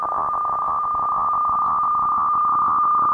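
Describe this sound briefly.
HF radiofax (weather fax) transmission on 4610 kHz, heard as demodulated receiver audio: a steady whistling tone with a fast fluttering buzz as the fax scan lines come through.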